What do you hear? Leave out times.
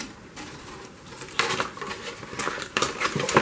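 Sheets of paper and stiff paper strips rustling as they are lifted and handled, in a few short bursts.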